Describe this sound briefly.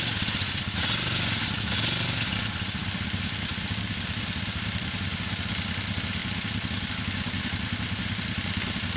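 ATV engines idling.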